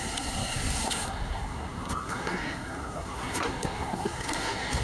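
A siren wailing, its single tone gliding slowly down and up again, about one fall and rise every three and a half seconds. A sharp click comes about three and a half seconds in.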